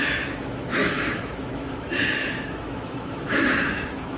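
A woman's loud breaths through the nose and mouth: four noisy huffs or sniffs, about a second apart, with no voice in them.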